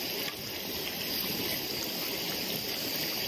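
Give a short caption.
Steady, loud rushing noise of strong wind buffeting the microphone.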